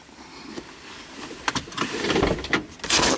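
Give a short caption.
A car door opening and thudding shut.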